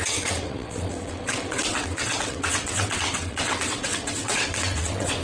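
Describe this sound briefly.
Tarot cards being shuffled and handled by hand: a run of quick, irregular papery clicks and flicks.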